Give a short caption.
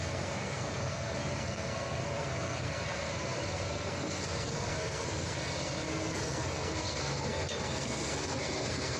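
Kobelco SK220XD hydraulic excavator's diesel engine running steadily under load as it digs and swings.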